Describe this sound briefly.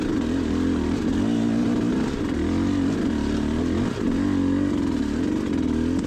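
Dirt bike engine ridden slowly, the throttle opening and closing so the pitch keeps rising and falling.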